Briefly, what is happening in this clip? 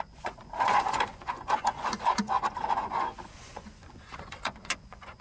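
Scattered sharp clicks and knocks of metal and plastic as a metal radio mounting sleeve is pushed and worked into the truck's plastic dash opening.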